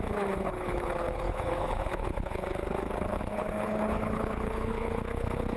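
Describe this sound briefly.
IAME Parilla 125cc two-stroke kart engine at race pace, heard from onboard. Its pitch climbs steadily down each straight and drops sharply into each corner, several times over.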